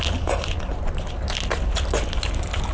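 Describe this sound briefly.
Close-up eating sounds: a man biting and chewing chicken cooked in green masala gravy.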